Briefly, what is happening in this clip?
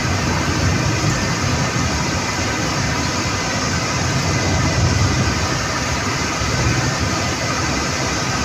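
Bus running at speed, heard inside its cabin: a steady, loud drone of engine and road noise.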